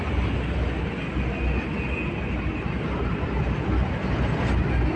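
Heavy truck running: a steady low rumble with constant noise over it.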